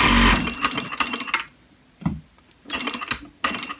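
Industrial single-needle sewing machine running a short burst of stitching on polo-shirt placket fabric, stopping about half a second in. Light irregular clicks and rustles follow, with a single knock a little past two seconds.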